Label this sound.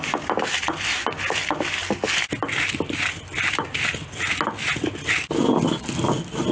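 grinding stone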